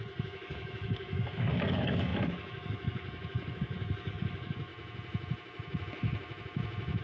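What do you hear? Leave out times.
Irregular low thumps and rubbing of a handheld phone being moved close to its microphone, over a faint steady hum.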